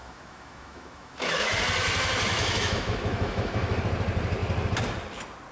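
A Vespa scooter's single-cylinder engine is started with the electric starter about a second in and catches at once. It idles with an even pulse for about four seconds, then stops. The start shows that the immobilizer accepts the newly programmed key.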